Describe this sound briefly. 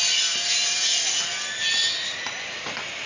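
Electric bone saw running and cutting through meat and bone, a continuous rasping machine sound.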